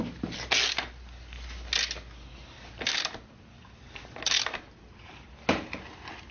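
Hand socket ratchet clicking as it tightens a dirt bike's rear axle nut: short bursts of pawl clicks on each return stroke, roughly one a second.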